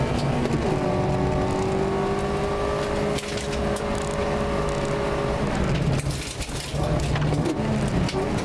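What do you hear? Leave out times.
Toyota Corolla FX-GT's twin-cam four-cylinder engine heard from inside the car, revving hard and changing up through the gears on a gravel climb.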